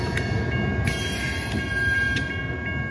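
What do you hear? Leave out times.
Train rolling through a road grade crossing, wheels and cars rumbling and clattering.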